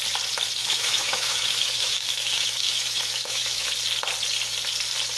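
Meat juices and cream of mushroom soup sizzling and spattering in the bottom of a hot enameled cast-iron Dutch oven: a steady hiss with scattered small crackles.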